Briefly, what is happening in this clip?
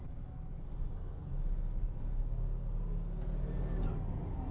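Diesel engine of a 2000 International Blue Bird school bus pulling away under load, heard from the cab.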